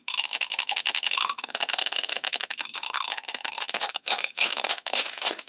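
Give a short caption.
Long fingernails tapping and scratching on plastic lipstick cases: rapid runs of sharp clicks with a few brief pauses, and stretches of denser scratching.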